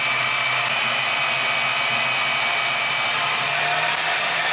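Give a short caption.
Benchtop band saw running with its blade cutting a row of closely spaced slots into a block. The low hum of the saw steps up and down several times as the cuts start and stop.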